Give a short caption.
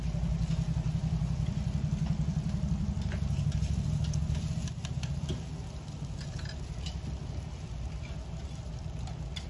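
A steady low mechanical rumble, with light clicks and clatter over it.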